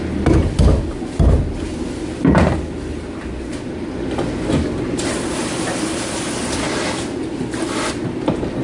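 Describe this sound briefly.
Filleting knife working a red sea bream on a plastic cutting board: scattered clicks and scrapes of the blade and of the fish being handled.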